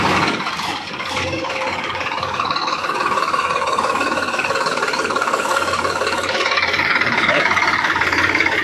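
Sonalika DI 745 III tractor's diesel engine running steadily at a low, even speed.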